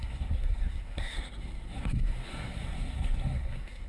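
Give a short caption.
Wind rushing over a helmet camera's microphone and the rumble of a mountain bike riding fast down a dirt trail, with a few sharp knocks along the way.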